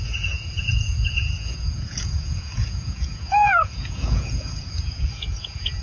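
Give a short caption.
Forest ambience: a steady high insect drone and bird chirps and trills, over a low rumble.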